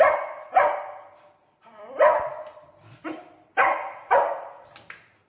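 A beagle play-barking while crouched in a play bow. It gives a string of about five loud, sharp barks with fainter ones between, each trailing a short echo.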